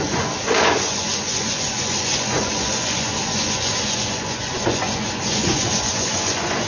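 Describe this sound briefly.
Hand-held paint spray gun hissing in spurts, with a few short knocks from handling in between.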